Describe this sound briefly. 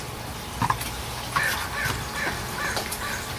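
American crow cawing.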